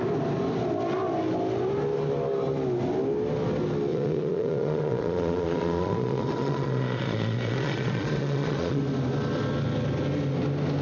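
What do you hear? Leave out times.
Racing speedboats' outboard engines at full throttle.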